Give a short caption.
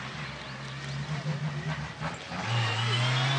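Rally car engine at full throttle as the car passes.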